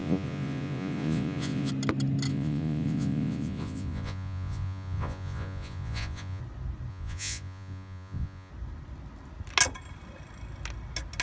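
A scatter of light metallic clicks and jangles from parts and tools being handled in an engine bay, one sharper clink about nine and a half seconds in, over a steady low hum that drops lower about four and a half seconds in.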